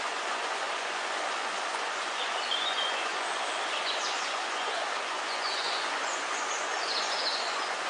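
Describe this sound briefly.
A shallow river flows over stones with a steady, even rush of water. Short, high bird chirps come through now and then.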